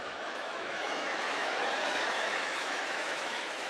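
A live audience applauding and laughing, swelling over the first couple of seconds and then easing off a little.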